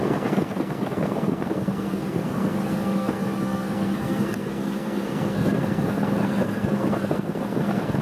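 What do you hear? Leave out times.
Motorboat engine running steadily at speed with the boat on plane: a constant drone, with wind buffeting the microphone throughout.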